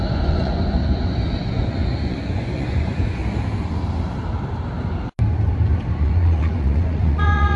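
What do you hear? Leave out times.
City street traffic noise with a Bombardier Flexity tram rolling and curving through an intersection, a thin high whine running along for most of the first part.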